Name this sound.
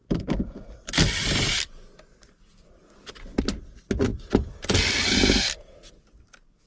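impact driver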